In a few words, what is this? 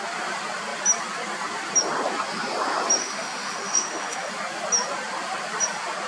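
traffic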